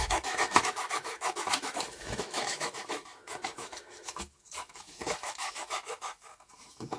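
Scissors cutting through patterned paper: a quick run of short crisp snips that thins out and stops near the end.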